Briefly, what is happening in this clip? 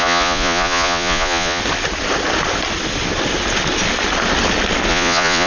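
Bicycle rolling over a rutted sandy dirt road: steady tyre noise on sand and grit.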